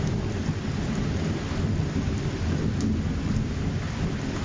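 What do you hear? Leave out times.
Summer rain falling steadily, with fine drop ticks over a continuous low rumble of the storm.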